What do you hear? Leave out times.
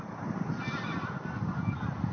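Geese honking in short, repeated calls over a low rumble.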